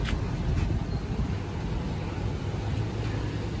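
Steady low rumble of an idling car engine, with two faint clicks in the first second.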